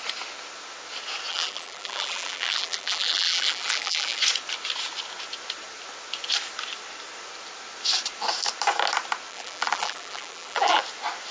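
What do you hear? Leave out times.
A sheet of 15 cm origami paper being folded, creased and unfolded by hand: faint, uneven rustling and crinkling with crisp little clicks as folds are pressed flat.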